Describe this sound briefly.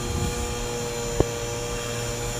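Align T-Rex 450 Pro electric flybarless RC helicopter.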